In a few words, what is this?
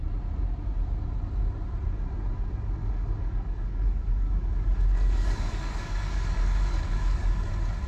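car wash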